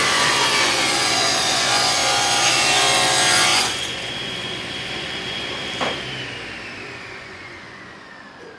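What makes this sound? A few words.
table saw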